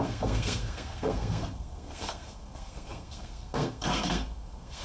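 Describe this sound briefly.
Wooden drawers of an antique chest of drawers being pulled out, handled and slid back in, wood scraping and knocking against the wooden carcass in three short bursts of clatter.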